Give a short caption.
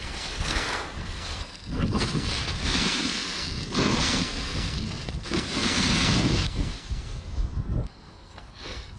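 Brush pile fire crackling with sharp pops, with wind rumbling on the microphone.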